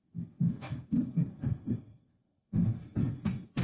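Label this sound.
footsteps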